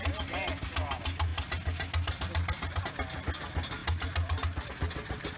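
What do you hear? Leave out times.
Rat rod motorcycle's open-piped engine running with a rapid, even train of exhaust pulses.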